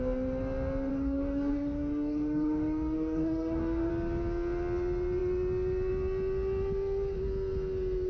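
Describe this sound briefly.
2022 Kawasaki ZX-25R's 250 cc inline-four running through a DX Generation GPR aftermarket exhaust with the dB killer removed, pulling in gear.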